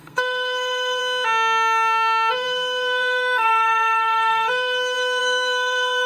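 Oboe playing a B–A–B–A–B finger exercise in one breath, about a second per note with no breaks between them, ending on a long held B. It is a beginner's drill changing between B and A by moving only one finger.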